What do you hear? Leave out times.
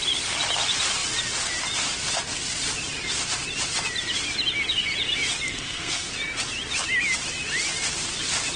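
Small birds chirping and twittering in short repeated phrases over a steady outdoor hiss, with scattered soft clicks and rustles.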